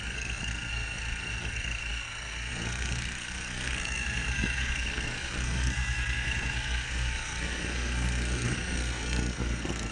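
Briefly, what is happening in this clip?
Onboard sound of a model airplane's motor and propeller running steadily in flight, a high whine that wavers slightly in pitch, with wind rumbling on the onboard microphone.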